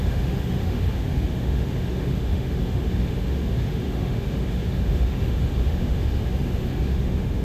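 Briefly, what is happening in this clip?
Cabin noise of an Embraer 190SR taxiing after landing: a steady low rumble from its GE CF34-10E turbofan engines at low taxi power, together with the drone of the airframe rolling along the taxiway, heard from inside the cabin beside the engine.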